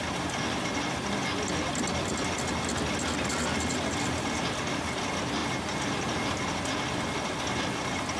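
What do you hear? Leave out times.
Manual metal lathe running, its tool cutting a spinning toothed gear blank held in a four-jaw chuck.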